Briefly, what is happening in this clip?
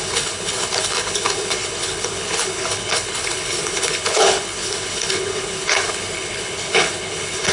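Scattered light clicks and taps of a precision screwdriver handled against small metal screws and the laptop's drive bracket as the hard drive's retaining screws are worked loose.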